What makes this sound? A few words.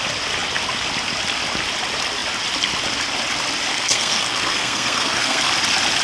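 running water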